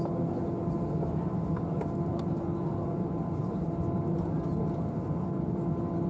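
Airbus A321 cabin noise while taxiing before takeoff: the jet engines and cabin systems make a steady drone with a low hum, heard from inside the cabin. A few faint clicks sound over it.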